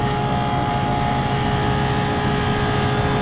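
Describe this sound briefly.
Condensing unit of a refrigerated prep table running: the compressor and condenser fan make a steady mechanical hum with a few steady tones.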